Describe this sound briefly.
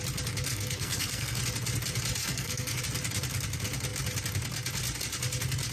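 Stepper motors of a home-built Rubik's Cube solving robot turning the cube's faces in quick succession while it solves the cube: a fast, continuous clatter of clicks over a steady motor hum.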